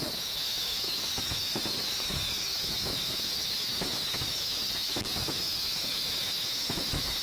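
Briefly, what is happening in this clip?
Fireworks barrage going off continuously: a steady high-pitched whistling hiss from many shells at once, with repeated bangs and crackles throughout, very loud.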